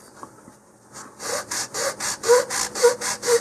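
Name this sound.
sandpaper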